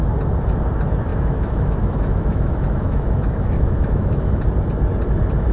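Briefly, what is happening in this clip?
Steady engine and tyre noise heard inside a lorry cab cruising at motorway speed.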